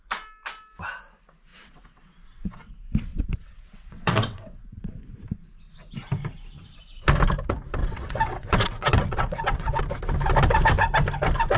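Clicks, then knocks and clunks of a heavy old wooden door being shut and its iron slide bolt worked by hand. From just past halfway a loud continuous rumble with scraping and rattling runs under the bolt sounds.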